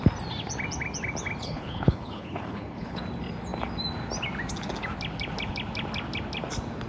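Songbirds chirping and calling, with a short run of four notes about a second in and a fast even series of about five chirps a second in the second half, over a steady low background noise. Two sharp clicks, about a third of a second in and about two seconds in, stand out as the loudest sounds.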